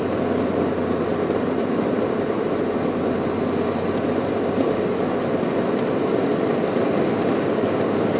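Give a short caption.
Steady road and engine noise heard from inside a moving car cruising at an even pace, with no changes in pitch or level.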